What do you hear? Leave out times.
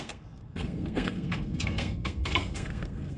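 Cordless drill driving sheet-metal screws into a rooftop HVAC unit's side panel.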